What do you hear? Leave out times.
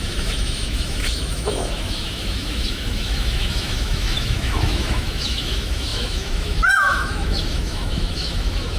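Bird park ambience.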